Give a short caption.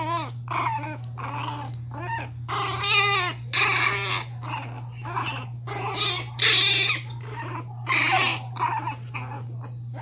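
Miniature pinscher puppies play-growling in quick, short bouts, some high-pitched, while tugging together at a cloth toy.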